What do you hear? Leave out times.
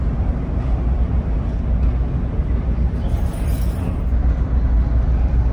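Steady low drone of the ferry Silver Tiara's engines and machinery heard inside the ship while under way.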